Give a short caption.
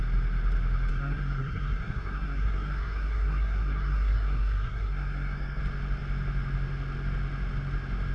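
DHC-1 Chipmunk's single piston engine and propeller running steadily on the landing approach, heard from inside the cockpit with a steady rush of airflow.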